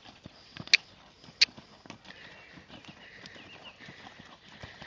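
Three sharp tongue clicks, each about three-quarters of a second apart, urging a lunged horse on, over the soft, muffled hoofbeats of the horse cantering on sand.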